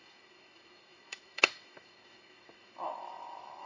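Hands handling a reborn baby doll wrapped in a fleece blanket: two sharp clicks about one and a half seconds in, the second one loud, then a steady muffled sound in the last second.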